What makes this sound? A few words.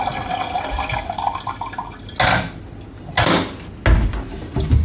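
water tap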